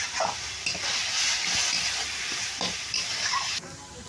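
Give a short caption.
Food sizzling in a hot metal kadai while a metal spatula stirs, scraping and knocking on the pan.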